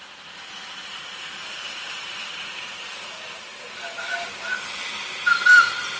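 Small steam locomotive running on the line, a steady noisy rush with steam hiss that builds slowly. A few short high-pitched sounds cut in about four and five seconds in.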